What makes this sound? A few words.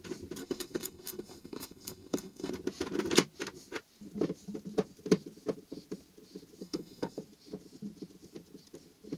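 cordless drill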